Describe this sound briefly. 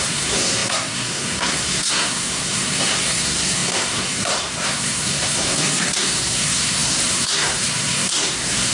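Chicken thighs frying in hot oil in a pan: a steady sizzle broken by irregular sharp pops and spatters.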